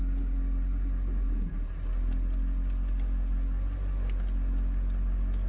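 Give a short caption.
An engine idling steadily, a deep, unbroken hum.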